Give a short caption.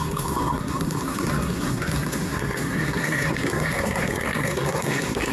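Tea poured in a steady stream from a metal jug into a glass tumbler, the tone of the filling glass rising as it fills.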